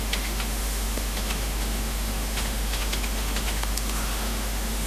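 Computer keyboard keystrokes as a short word is typed: scattered clicks, a few at a time, over a steady low electrical hum.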